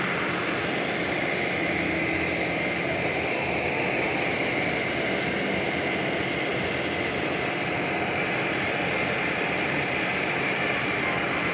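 John Deere 5075E tractor-mounted harvester's diesel engine and machinery running steadily under load while its unloading auger pours grain into a truck: a constant, even mechanical drone.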